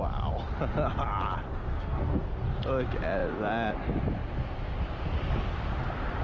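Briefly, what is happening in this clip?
Wind buffeting the microphone of a bike-mounted action camera over a steady rumble of passing car traffic on a busy road.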